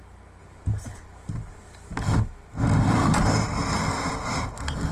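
Close contact noise at the microphone: a few light knocks, then a rough rubbing rush lasting about two seconds, starting around three seconds in.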